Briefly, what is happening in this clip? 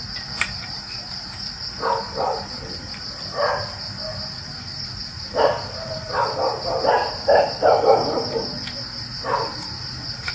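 Crickets chirping in a steady high trill, over scattered clicks and light knocks of small gun-receiver parts being handled and fitted by hand.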